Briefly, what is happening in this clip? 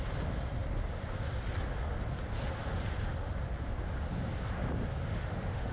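Steady wind rushing over the microphone at racing speed, over the rolling of inline speed skates on asphalt.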